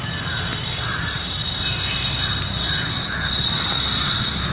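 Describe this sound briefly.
Crows cawing repeatedly.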